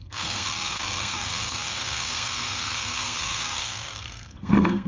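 A cordless power tool runs steadily for nearly four seconds with a thin high whine, spinning the screw of a radiator-hose clamp loose, then stops. The clamp is being loosened to drain the coolant.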